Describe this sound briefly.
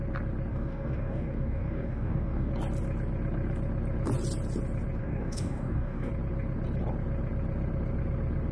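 Kubota diesel tractor engine running under load while pulling a land leveler through asphalt millings.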